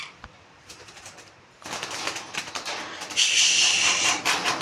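A parrot gives one loud screech lasting just over a second, about three and a half seconds in, after a run of short clicks and knocks.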